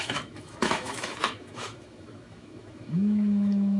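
Kitchenware handling: a few short clinks and scrapes of a plate and spatula around a skillet. About three seconds in, a steady low hum starts, slides up briefly at its onset and holds one pitch for over a second.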